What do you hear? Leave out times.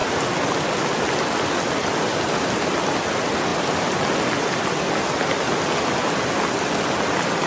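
Heavy rain falling steadily on a concrete ledge and wet leaves, a dense, even hiss of drops.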